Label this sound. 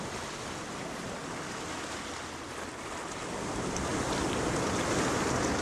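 wind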